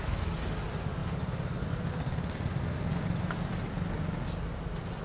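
Spring rolls deep-frying in a large wok of oil: a steady sizzle over a constant low rumble.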